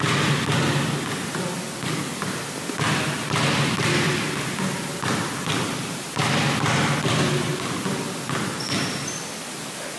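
A basketball being dribbled on a hardwood gym floor, each bounce echoing in the hall. The bounces come at an uneven pace, some harder than others, and stop near the end.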